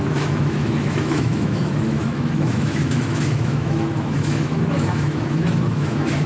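Steady low mechanical hum, like a running engine, with a few light clicks over it.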